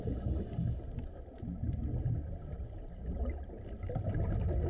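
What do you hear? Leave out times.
Muffled underwater sound of scuba breathing through a regulator.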